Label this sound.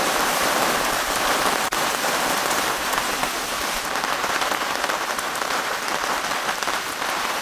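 rain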